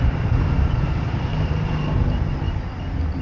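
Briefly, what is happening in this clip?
Vehicle engine running while driving along a street, mixed with wind and road noise on the microphone.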